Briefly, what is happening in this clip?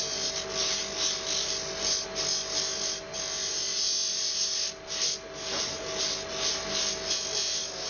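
Electric bench motor spinning a sanding disc.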